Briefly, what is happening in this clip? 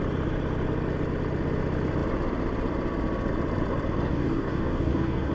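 Harley-Davidson Sportster 1200's air-cooled V-twin engine running steadily while riding.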